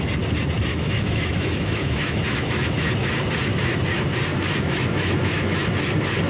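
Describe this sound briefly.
Automatic car wash heard from inside the car: water spray and wash machinery drumming on the windshield and body, a loud, steady rush and rumble with a fast, even flutter.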